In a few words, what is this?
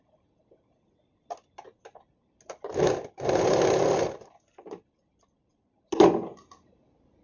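sewing machine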